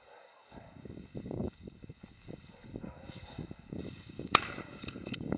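Footsteps crunching irregularly through dry grass and stubble, with a single sharp crack about three-quarters of the way through.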